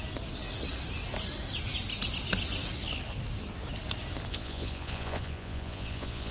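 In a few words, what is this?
insect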